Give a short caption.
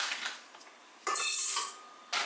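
Dry rolled oats poured into a stainless-steel mixing bowl.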